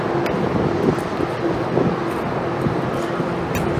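Toyota Tundra engine idling with its catalytic converters cut out, a steady running hum, with wind on the microphone.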